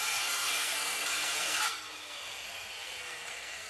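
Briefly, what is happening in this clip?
Circular saw cutting a bird's-mouth notch into a wooden rafter.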